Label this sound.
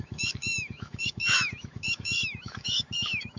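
motorcycle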